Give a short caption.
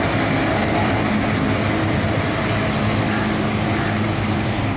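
Outboard motor of a small flat-bottomed canal work boat running steadily under way, a low hum over a churning wash, fading gradually as the boat moves away.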